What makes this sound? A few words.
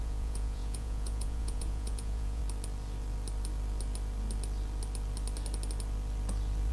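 computer mouse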